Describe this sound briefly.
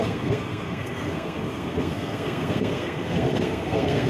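Passenger train coach wheels running on the rails, clattering over joints with a steady low rumble, heard from the coach's open doorway.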